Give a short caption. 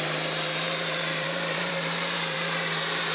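Diesel pulling tractor at full throttle dragging a weight-transfer sled.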